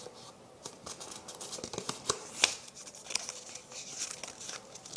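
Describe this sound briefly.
A sheet of paper being handled, folded and pressed into creases by hand, giving scattered crinkles and sharp crackles.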